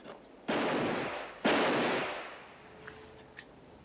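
Two revolver shots about a second apart, the second louder, each ringing out with a long echo.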